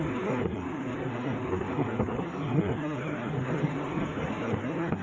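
Steady loud drone of ship's engine-room machinery: a continuous noisy hum with a low steady tone underneath, and a few faint clicks from hand work on the fuel pump.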